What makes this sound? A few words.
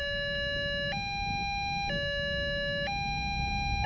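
level crossing siren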